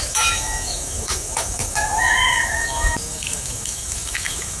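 An egg knocked once against a stainless steel bowl with a brief metallic ring, then a few small sharp cracks of eggshell being broken open over the bowl. Otherwise quiet, with a faint bird call in the middle.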